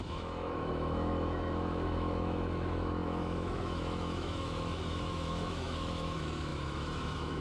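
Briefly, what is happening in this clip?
Kawasaki KLX300 dirt bike's single-cylinder four-stroke engine running under throttle, its pitch rising and falling several times as the rider works the throttle through sand and whoops.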